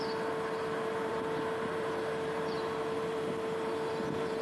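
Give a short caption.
Container ship passing close by, its machinery giving a steady droning hum on one held tone. Small birds chirp in quick series, and irregular gusts of wind rumble on the microphone.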